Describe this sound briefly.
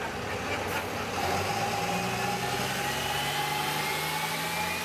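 A motor vehicle engine running close by amid street noise.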